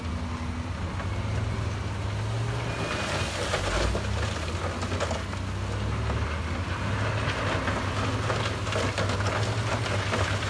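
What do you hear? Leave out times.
Heavy diesel engines running steadily with a deep hum.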